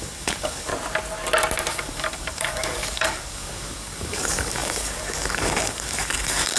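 Fabric of a pop-up travel cot rustling and crinkling as it is handled, with a few light clicks and taps, heaviest about six and a half seconds in.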